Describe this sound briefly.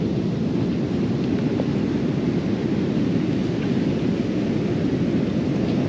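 Steady rush of ocean surf breaking on a beach, with wind.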